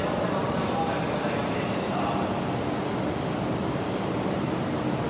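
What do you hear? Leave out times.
E2 series Shinkansen train running along the station platform: a steady rumble of wheels on rail.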